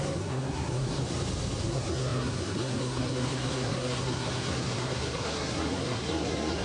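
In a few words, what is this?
freight train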